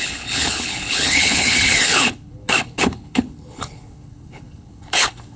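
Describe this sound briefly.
Cordless drill/driver driving a sharp-point screw (not a self-tapper) through a metal snorkel bracket into the Jeep's windshield pillar.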